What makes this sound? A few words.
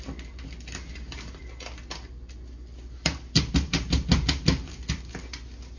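spatula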